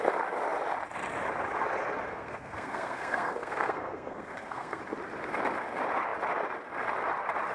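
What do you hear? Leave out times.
Ski or snowboard edges scraping and hissing over firm, hard-packed snow on a downhill run, swelling and easing with each turn.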